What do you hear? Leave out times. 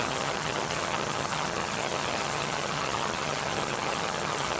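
Heavy downpour: a steady, even hiss of rain pouring onto flooded pavement.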